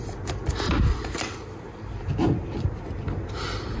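Baseball trading cards being slid and flipped through a stack by hand: soft rubbing of card on card with a few light clicks and flicks, the loudest about a second in.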